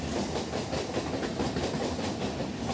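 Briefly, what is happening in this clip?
Passenger train wheels clattering over rail joints as coaches roll past close by: a rapid, steady clatter of clicks.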